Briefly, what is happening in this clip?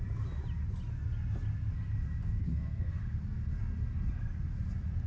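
Off-road vehicle engine running steadily with a low drone.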